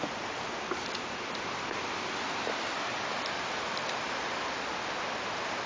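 Steady rushing of river water below, with a few short sharp taps in the first few seconds.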